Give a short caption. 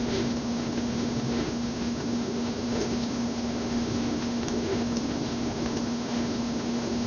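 Flat fish balls and kikiam shallow-frying in oil in a wok: a steady sizzle with a few sharp pops of spattering oil.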